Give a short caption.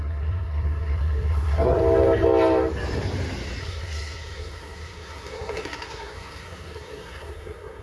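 Amtrak/VIA passenger train approaching and passing: a low rumble builds as it nears.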